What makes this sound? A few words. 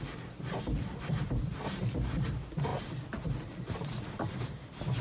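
footsteps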